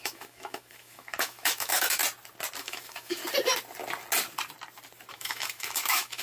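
Crinkling and tearing of small toy blind-pack wrappers being torn open by hand: scattered crackles, with louder rustling bursts around two, four and six seconds in.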